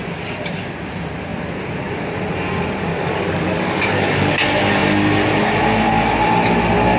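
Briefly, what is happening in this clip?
Steady street traffic noise with engine hum that swells and fades as vehicles pass, and a few sharp clicks of utensils.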